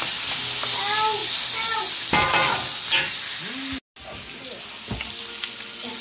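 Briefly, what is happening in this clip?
Shrimp, red onion and garlic sizzling in a cast-iron skillet, stirred with a wooden spoon, a steady frying hiss.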